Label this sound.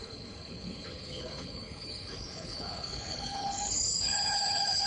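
train wheels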